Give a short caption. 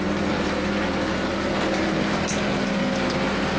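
A few faint shovel scrapes in dirt.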